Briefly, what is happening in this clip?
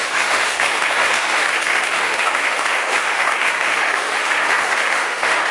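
Audience applauding, starting abruptly and holding steady throughout.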